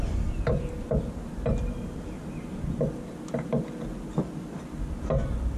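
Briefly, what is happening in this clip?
Wheel brace on steel caravan wheel bolts during their final tightening: irregularly spaced sharp metallic clinks and knocks, several ringing briefly.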